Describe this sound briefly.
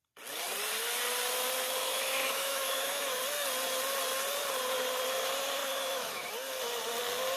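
Battery chainsaw starting up and cutting through the trunk of a small dead tree: an electric motor whine that wavers a little in pitch as the chain loads in the cut.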